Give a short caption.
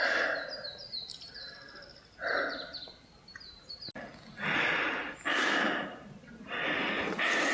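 Several short audible breaths or sighs from a person.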